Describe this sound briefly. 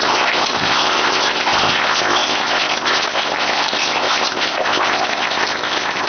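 Chicken pieces in gravy boiling hard in a large kadai over a wood fire: steady bubbling and sizzling, thick with many small crackles.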